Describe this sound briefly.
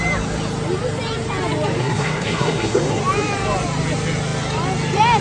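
Crowd chatter and children's voices over a steady low motor hum that shifts in pitch now and then.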